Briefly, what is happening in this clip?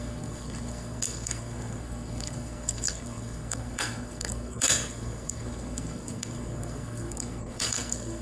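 Metal spoon clinking against a ceramic plate while mixing oatmeal and sliced banana.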